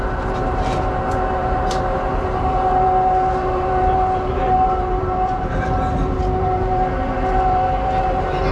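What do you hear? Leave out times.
Steady drone of shipboard machinery on the forecastle: a low rumble under several held tones, with a few light metallic clicks.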